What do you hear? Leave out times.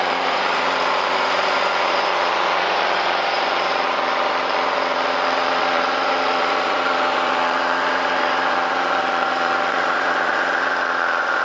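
Cessna 210D's six-cylinder Continental engine and propeller running steadily at full takeoff power, heard from inside the cabin through lift-off and the initial climb.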